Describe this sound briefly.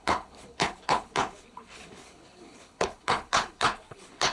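A small hammer tapping on leather stretched over a form.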